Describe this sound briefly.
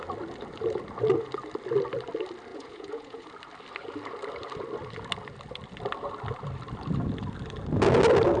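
Underwater sound from a camera moving through the water: a steady gurgling water noise.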